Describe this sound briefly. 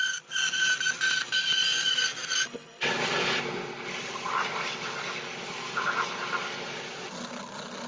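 A saw cutting through plywood.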